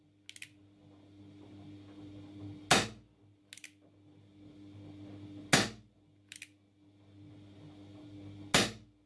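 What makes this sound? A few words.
airsoft revolver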